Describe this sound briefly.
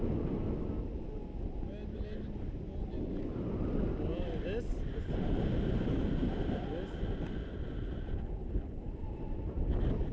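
Airflow buffeting the camera's microphone during a tandem paraglider flight: a heavy, low rumble that surges and eases.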